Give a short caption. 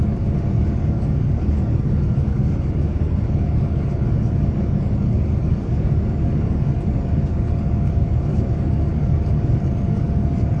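Cabin noise of a Boeing 787-8 airliner in flight, heard beside the engine: a steady, even rumble of engine and airflow noise, strongest in the low end.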